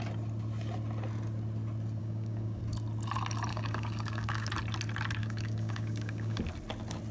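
Almond milk poured from a carton onto ice and tea in a tumbler, the splashing pour starting about two and a half seconds in and stopping with a knock near the end. A steady low hum runs underneath.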